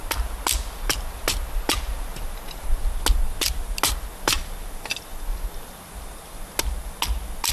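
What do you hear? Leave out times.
Axe splitting firewood into kindling on a wooden chopping block.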